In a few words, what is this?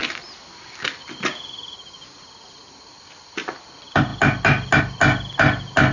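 hammer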